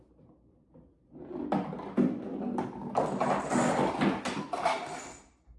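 Clattering and knocking of a homemade wood-and-cardboard chain-reaction machine being run, parts rolling and falling. A quick, dense run of knocks starts about a second in and stops just before the end.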